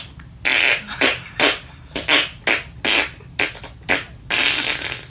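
A quick run of short, breathy, raspy mouth sounds, about two a second, with one longer puff near the end, over a low steady hum.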